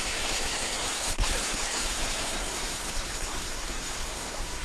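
Water gushing steadily through leaks in a wooden lock gate and splashing into the lock chamber below, a continuous rushing sound.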